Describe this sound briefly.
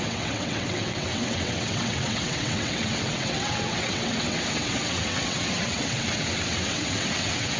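Fountain of Wealth's rows of water jets spraying up and splashing back onto the wet plaza paving, a steady rushing hiss of falling water.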